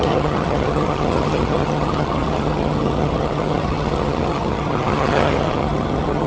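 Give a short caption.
Steady road and engine rumble inside a car cruising at about 30 mph.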